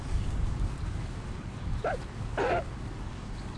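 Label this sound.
animal call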